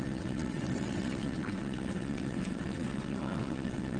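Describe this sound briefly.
Small fishing boat's engine idling steadily, an even low hum.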